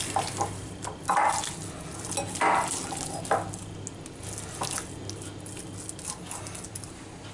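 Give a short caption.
Chicken pieces being mixed by hand with corn flour and a wet marinade in a glass bowl.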